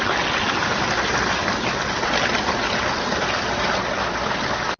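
Water gushing from a large irrigation pipe outlet and splashing into a concrete channel, a loud, steady rush that cuts off suddenly near the end.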